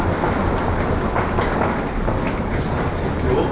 München-Flughafen, Germany - Walking in the airport
Walking in the airport